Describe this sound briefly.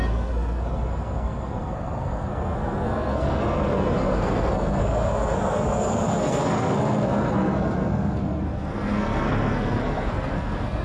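Heavy trucks driving past on a busy road, engines and tyres running steadily.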